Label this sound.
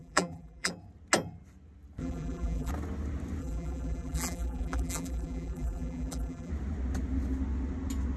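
hammer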